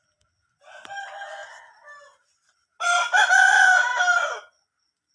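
Rooster crowing twice: a quieter crow about a second in, then a louder crow at about three seconds, each drawn out for over a second.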